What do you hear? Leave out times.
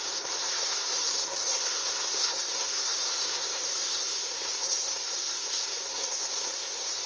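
MIG welder's arc crackling and sizzling as steel plates are welded together.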